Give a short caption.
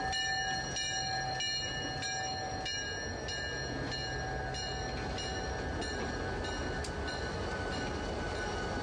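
Diesel locomotive rumbling at low speed as it rolls by.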